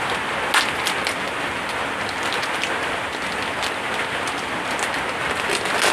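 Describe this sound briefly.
Steady hiss of rain falling.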